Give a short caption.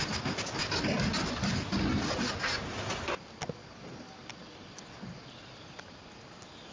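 Chalk scratching and tapping on a blackboard as an equation is written.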